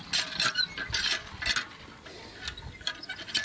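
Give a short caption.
Village hand pump being worked.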